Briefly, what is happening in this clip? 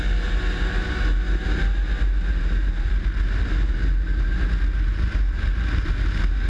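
ATV engine running under heavy wind buffeting on the microphone.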